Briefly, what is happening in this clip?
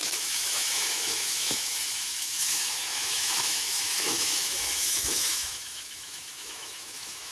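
Tall elephant grass being cut by hand: frequent sharp snaps and chops as stalks are cut, over a steady high rustle of the leaves.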